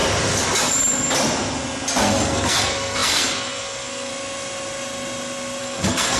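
Concrete block making machine running through its cycle: a series of sharp metallic clanks and knocks in the first half, then a quieter stretch with a steady hum from its hydraulic unit. A loud, deep steady drone starts again near the end.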